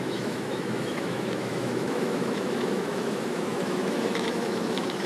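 Honey bees buzzing in a steady, many-voiced hum around an open hive whose brood frames are being inspected, with a few faint clicks partway through.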